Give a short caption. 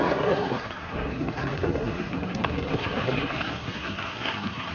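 Wind buffeting the microphone over the rattle and crunch of a mountain bike rolling along a dirt and gravel track.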